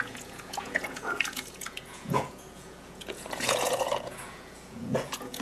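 A ladle scooping cooked beans and their liquid from an enamel pot and pouring them through a plastic funnel into a glass canning jar: liquid splashing and dripping, with clinks of the ladle, the main pour about three and a half seconds in.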